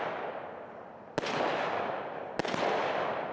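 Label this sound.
firework cake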